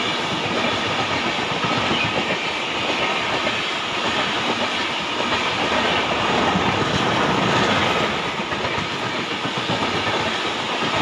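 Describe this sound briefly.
A WAP7 electric locomotive's horn sounds loud as it passes at speed.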